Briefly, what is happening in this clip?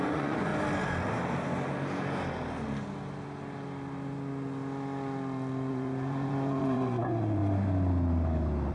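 Jeep Wrangler Rubicon engine revving hard under load as the Jeep pushes through deep snow with its wheels spinning.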